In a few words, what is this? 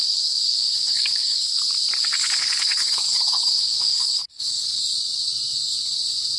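insects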